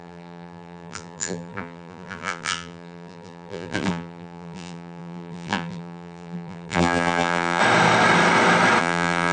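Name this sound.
blender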